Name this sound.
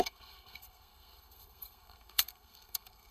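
fishing reel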